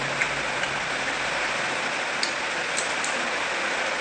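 A steady, even hiss with no words, with a few small, sharp clicks between about two and a half and three and a half seconds in.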